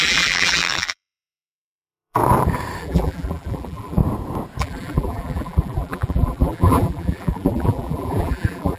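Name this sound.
fishing reel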